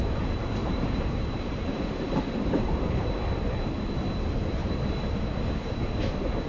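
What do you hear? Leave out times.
Passenger train running along the track, heard from a coach window: a steady rumble of wheels on the rails.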